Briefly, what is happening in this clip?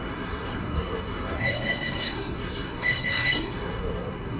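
A parrot calling in loud, high-pitched repeated squawks.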